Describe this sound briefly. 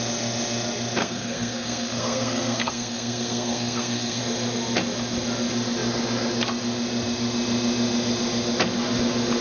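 Sheet-fed laminating machine with an automatic feeder running: a steady hum and hiss.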